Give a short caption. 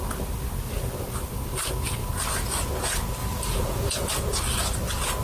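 White slime being squeezed and kneaded by hand, giving faint, irregular sticky clicks and pops as it is pressed and pulled apart. A faint steady tone runs underneath.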